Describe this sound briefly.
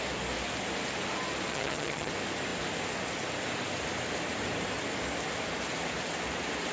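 Heavy tropical downpour on a paved street: a steady hiss of rain pouring down and splashing on wet, puddled pavement.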